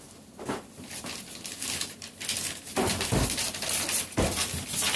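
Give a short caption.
Newspaper rustling and crinkling under Shetland sheepdog puppies as they scamper over it, with irregular scratchy crackles and light paw taps.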